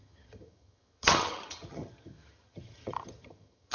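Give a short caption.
Pneumatic brad nailer firing brads into a wooden frame corner.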